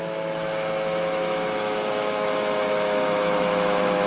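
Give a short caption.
The original mechanical siren of a 1951 Ford Big Job fire truck, slowly winding down with its pitch falling for most of the time.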